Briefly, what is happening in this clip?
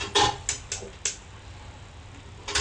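A room light being switched off, among a few scattered clicks and knocks.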